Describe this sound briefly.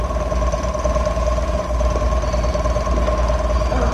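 Steady mechanical whirr of a film projector running.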